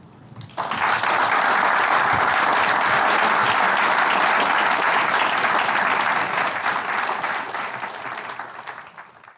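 Lecture-hall audience applauding, starting about half a second in, fading over the last few seconds and cut off just before the end.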